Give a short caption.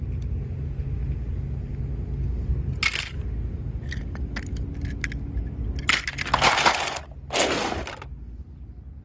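Small toy cars clattering as they are handled and dropped into a plastic basket among other toy cars.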